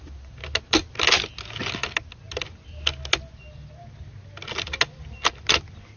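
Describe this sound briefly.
Sharp metallic clicks and clacks from a Finnish Mosin-Nagant M28/30 bolt-action rifle being handled, the bolt being worked between shots.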